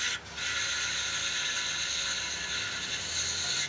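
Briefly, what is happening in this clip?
Grinder with a small wheel on a long shaft grinding a cast iron tractor transmission housing.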